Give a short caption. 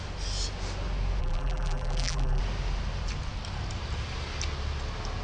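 Close-up eating sounds: spicy instant noodles slurped in and chewed, with a few sharp clicks of a metal fork and spoon against a ceramic plate.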